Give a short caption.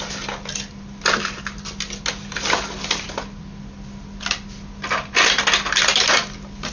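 Scattered clicks and light crackles of a clear plastic blister tray and small cardboard boxes being handled.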